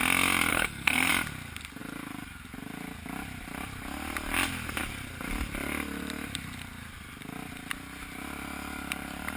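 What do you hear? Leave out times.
Off-road motorcycle engine running while the bike is ridden on a muddy trail, its pitch rising and falling with the throttle.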